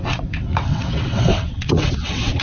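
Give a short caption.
Handling noise from a plastic portable radio and its power cord being coiled up: scattered small clicks, taps and brief rustles of the cord against the casing.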